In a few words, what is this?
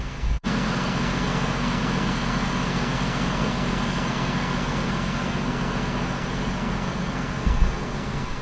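machine hum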